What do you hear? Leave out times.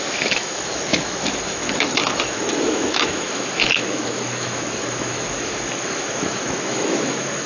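Steady high-pitched drone of insects.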